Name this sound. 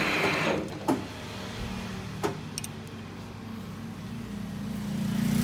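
lathe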